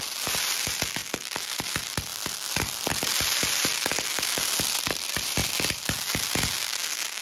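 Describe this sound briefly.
Samurai 500-gram multi-shot firework cake firing its finale.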